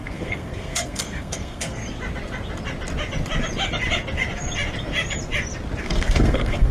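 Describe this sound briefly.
Small birds calling with many short, high chirps, while a bird feeds at a tube seed feeder with scattered sharp clicks and knocks.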